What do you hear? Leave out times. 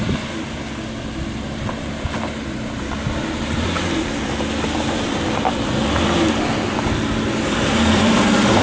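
Tyres crunching over loose river gravel, heard from inside the vehicle.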